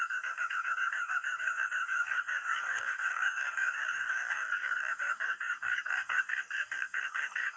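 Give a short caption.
Frogs calling in a continuous chorus of rapid, pulsed croaks.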